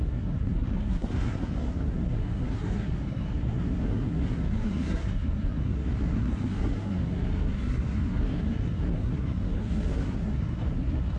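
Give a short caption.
A small sailboat's motor running steadily under way in rough, choppy water.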